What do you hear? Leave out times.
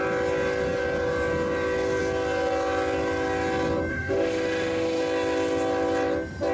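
Diesel locomotive's multi-chime air horn sounding a string of loud blasts with brief breaks between them, the grade-crossing warning, stopping as the lead engine reaches the crossing.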